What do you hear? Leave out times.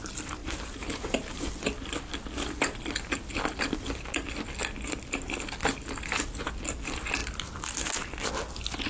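Close-miked biting and chewing of a thin black-rice-crust pepperoni pizza: many small, irregular crunches and mouth clicks.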